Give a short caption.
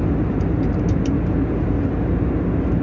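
Steady drone of an airliner cabin at cruise altitude: engine and airflow noise heard from a window seat beside the engine.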